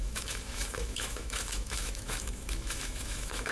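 Hands shuffling a deck of cards: irregular soft slaps and rustles of card edges, with one louder snap near the end.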